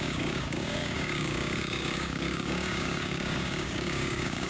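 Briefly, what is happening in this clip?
Dirt bike engine running under load, its pitch rising and falling as the throttle opens and closes.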